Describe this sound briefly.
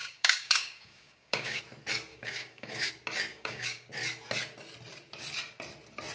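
Two metal spatulas scraping and chopping on the steel plate of a rolled-ice-cream pan, working mint leaves and dates into the cream base.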